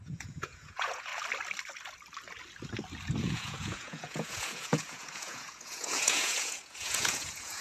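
Water sloshing and splashing, with a few sharper splashes, starting about half a second in, as someone works through shallow water by hand.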